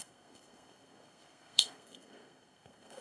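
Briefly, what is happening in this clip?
A cardboard shipping box being handled and opened with a utility knife.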